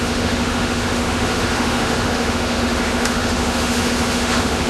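Fire engine running steadily to power its Magirus aerial ladder, a constant droning hum at one pitch.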